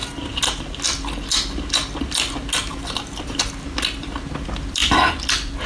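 Wet mouth clicks from chewing, about two a second. About four and a half seconds in comes a louder wet bite and a short sucking sound as the head of a whole braised octopus is bitten into.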